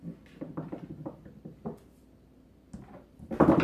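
Screwdriver being pawed and knocked about on a stone countertop by a kitten: a quick run of small taps and knocks, then a louder, longer scraping clatter near the end.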